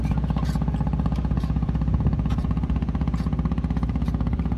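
An engine idles steadily with a fast, even throb. Short slurps and scrapes of noodles being eaten with forks from a plastic tray come now and then over it.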